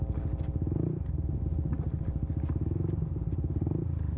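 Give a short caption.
Yamaha motorcycle engine running at road speed, its pitch rising and falling with the throttle.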